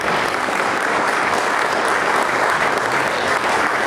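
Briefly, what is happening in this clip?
Audience applauding: many hands clapping in a dense, steady round.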